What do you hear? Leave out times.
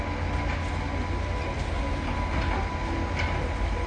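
Diesel engine of a Cleanaway garbage truck rumbling steadily as the truck creeps along slowly, with a faint steady high tone running alongside.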